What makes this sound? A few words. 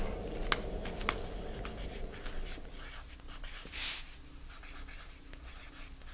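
shower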